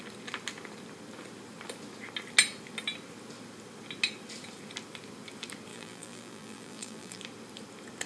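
Cat eating dry kibble from a stainless steel bowl: faint crunching with irregular clicks and clinks, the loudest about two and a half seconds in.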